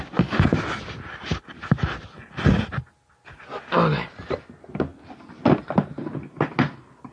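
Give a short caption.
Hard plastic tackle box and camera being handled and moved: an irregular run of knocks, clicks and rattles, with a few short vocal sounds in between.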